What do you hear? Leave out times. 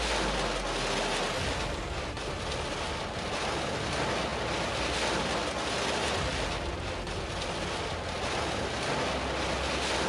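Erupting volcanic vent giving off a steady rushing noise that swells and eases slightly.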